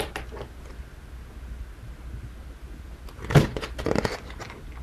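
Paper picture book being handled and its pages turned: faint rustles and soft clicks, then a louder flurry of paper rustling about three and a half seconds in.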